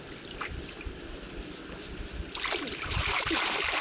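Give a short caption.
Water splashing and sloshing from a golden-doodle puppy swimming and a man wading in a shallow river.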